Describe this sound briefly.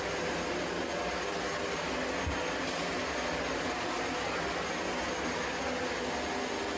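Shark upright vacuum cleaner running steadily as it is pushed over a hard laminate floor, its motor a constant whine over rushing air.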